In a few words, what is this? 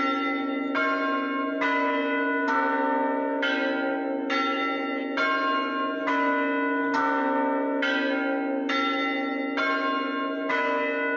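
church bell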